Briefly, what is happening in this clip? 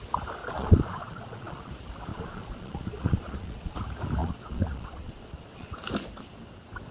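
Rubber boots wading through shallow lake water.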